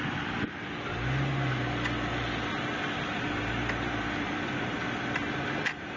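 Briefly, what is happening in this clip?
Car engine and road noise heard from inside the cabin while driving.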